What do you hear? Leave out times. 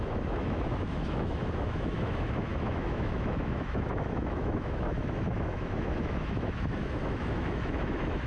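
Wind rushing over the microphone of a handlebar-mounted camera on an electric scooter riding at speed, a steady, loud noise heaviest in the low end.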